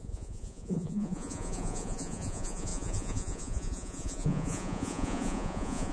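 Fast, scratchy rubbing strokes, starting about a second in, as the contacts of a keyboard's key-contact circuit board are scrubbed clean with a rubber eraser and a small brush.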